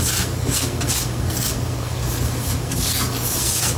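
Foam brush spreading varnish over a plywood panel: faint, quick swishing strokes, about two or three a second.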